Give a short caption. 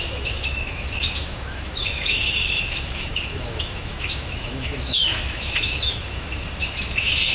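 Birds chirping and calling: short high chirps coming in clusters and overlapping.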